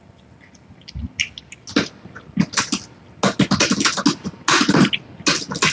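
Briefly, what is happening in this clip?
Calico mother cat eating wet food from a stainless steel bowl.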